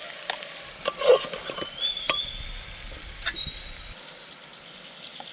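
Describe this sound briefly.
Curry cooking in a pot with a faint sizzle, and several sharp knocks of a spoon against the pot.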